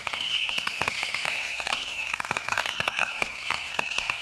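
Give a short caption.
Firework cakes firing a long, rapid volley: overlapping whistles, each falling in pitch, ring out over dense popping and crackling.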